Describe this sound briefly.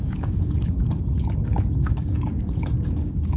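Dog lapping milk from a plastic bowl.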